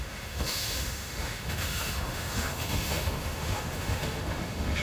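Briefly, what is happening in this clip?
A train running along a rail track with a steady rumble and clatter.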